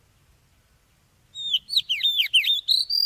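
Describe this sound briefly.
Oriental magpie-robin singing.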